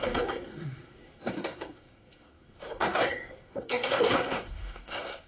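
Dishes and bowls clinking and clattering as they are handled and set down, in several short bursts, loudest a little past two and a half seconds in.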